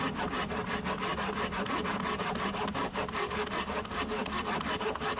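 Hand saw cutting through a thin dead birch branch with quick, even back-and-forth strokes. It starts suddenly about a third of half a second in and stops just before the end.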